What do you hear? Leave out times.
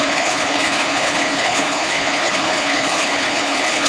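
3D printer running mid-print: a steady whir from its fans and stepper motors as the print head travels, with a few faint ticks.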